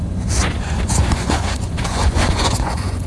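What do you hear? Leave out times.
Handling noise of a phone camera being turned and repositioned: rubbing and scraping against the microphone, with a few sharp knocks.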